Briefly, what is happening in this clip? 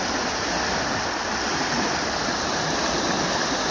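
A river in flood rushing steadily past a low concrete weir, its fast, muddy water churning without a break.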